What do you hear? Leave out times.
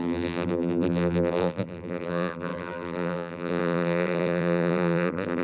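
Rally car engine revving hard under full acceleration, its pitch climbing through the gears.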